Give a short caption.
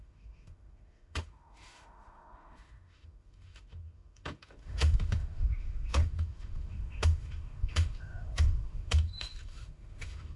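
Knife chopping into the husk of a young coconut.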